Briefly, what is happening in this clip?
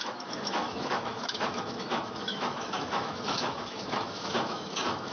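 Nut tapping machines running in a workshop.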